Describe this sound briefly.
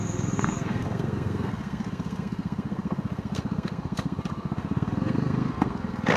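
Suzuki Smash 115 underbone motorcycle's single-cylinder four-stroke engine running at low revs, with gravel crackling under the tyres. A few sharp clicks come through.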